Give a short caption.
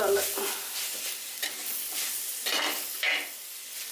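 A steel spoon stirring radish-leaf thoran in a pot while the food sizzles.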